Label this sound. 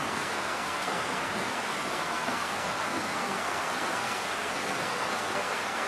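noise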